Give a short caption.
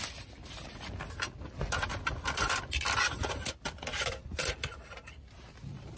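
Handling noises: scattered scrapes, clicks and knocks of objects being moved about.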